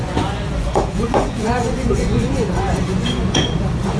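Heavy knife chopping fish on a wooden stump block: two sharp chops about a second in and a lighter knock later.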